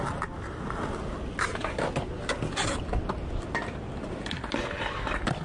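Skateboards rolling on concrete, wheels giving a steady rumble, with several sharp clacks of boards and trucks striking the ground and rail, the loudest in the last two seconds.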